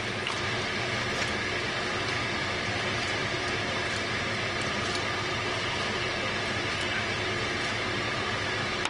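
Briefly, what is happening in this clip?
A steady mechanical hum, like a fan or motor running in a kitchen, with faint background voices and light clinks of a metal pan being handled.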